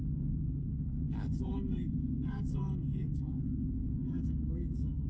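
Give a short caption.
Steady engine and road drone heard inside a moving Honda Civic's cabin at cruising speed.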